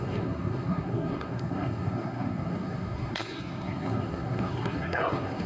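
A single sharp crack of a bat hitting the baseball about three seconds in, over steady chatter from the stands. Shouts and cheering rise near the end.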